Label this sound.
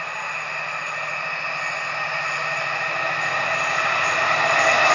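freight train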